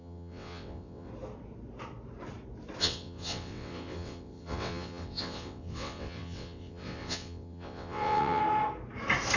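Weeding hook picking and peeling excess heat-transfer vinyl off its carrier sheet: light scratching and peeling with a few sharp ticks. A brief pitched tone sounds near the end.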